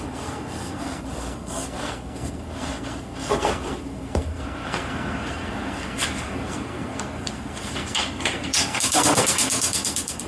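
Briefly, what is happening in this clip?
Bread knife sawing through a loaf of soft white sandwich bread on a wooden cutting board.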